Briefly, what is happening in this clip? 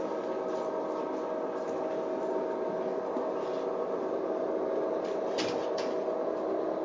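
Electric motor of a roll-up projector screen running steadily as the screen rises, a hum made of several steady tones.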